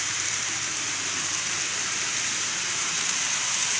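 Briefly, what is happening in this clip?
N-scale model train running on its track.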